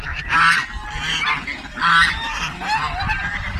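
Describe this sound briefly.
Domestic geese honking over and over in a mixed poultry flock, with ducks and chickens calling among them. The calls come in quick, overlapping bursts throughout.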